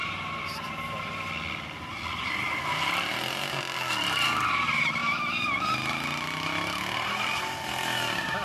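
White Cadillac sedan doing a burnout: its spinning tyres squeal on the asphalt while the engine revs up and down under heavy throttle, rising and falling several times in the middle of the stretch.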